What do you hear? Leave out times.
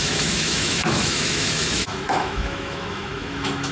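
Hot baking tray of baked chicken meatballs and vegetables sizzling steadily, with a slotted serving spoon scraping and knocking against the metal tray a couple of times.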